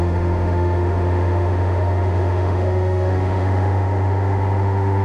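Suzuki GSX-R 750's inline-four engine running steadily under light throttle at low road speed, its pitch holding level and rising slightly near the end.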